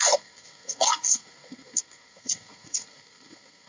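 A few faint, short rustles and clicks from hands handling the yarn and paper, spread irregularly over a few seconds.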